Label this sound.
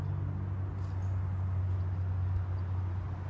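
vehicle engine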